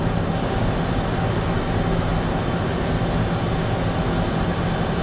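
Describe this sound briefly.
Mazak Quick Turn 200 CNC lathe running, a steady machine hum and whir with a few held tones.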